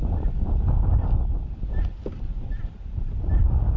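Wind buffeting the microphone, a loud, continuous, gusty rumble.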